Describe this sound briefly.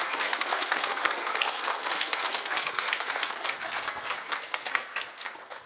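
Audience applause.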